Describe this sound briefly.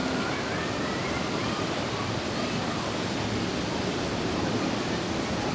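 Steady rushing noise, even and unbroken, with a few faint distant voices or shouts over it.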